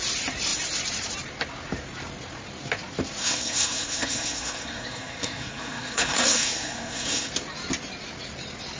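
Kitchen knife sawing through a soft rolled dough log on a wooden board, a rhythmic rubbing and scraping with light clicks as the blade meets the wood. A single sharp knock comes about six seconds in.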